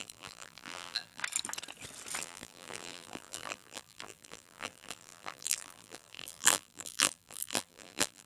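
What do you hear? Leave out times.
Close-miked eating sounds: crunchy chewing, with clicks and scrapes of wooden chopsticks and a plastic spoon against the dishes.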